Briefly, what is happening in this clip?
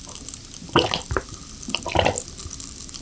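Close-miked chewing and crunching of crispy fried chicken coated in sticky spicy sauce.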